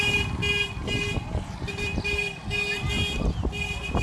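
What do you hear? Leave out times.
A horn beeping in rapid short toots, on one unchanging pitch, in repeated bursts through most of the stretch.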